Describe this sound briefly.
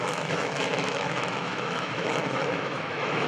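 Lockheed Martin F-35C Lightning II's F135 afterburning turbofan at full power in afterburner: a loud, steady jet roar as the fighter climbs away.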